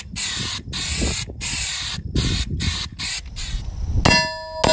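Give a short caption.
Aerosol spray paint can hissing in a long string of short bursts as the steel target plate is repainted.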